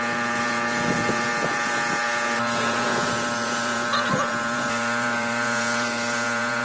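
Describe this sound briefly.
Compressed-air spray gun hissing as it sprays wood finish, over a steady machine hum. The hiss breaks off briefly now and then as the trigger is released.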